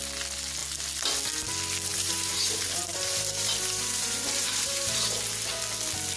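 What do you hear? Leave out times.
Bok choy stir-frying in an aluminium wok: hot oil sizzles steadily while a metal spatula stirs and scrapes the greens, with a few sharper knocks of the spatula on the wok.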